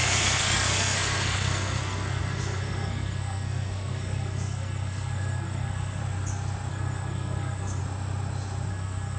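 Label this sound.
ambient rumble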